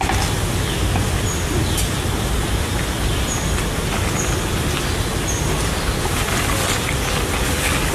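Outdoor ambience: a steady low rumble with four faint, short, high chirps and a few soft clicks and rustles, the loudest rustle near the end.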